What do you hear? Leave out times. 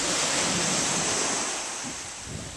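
Small waves breaking and washing up a shingle beach.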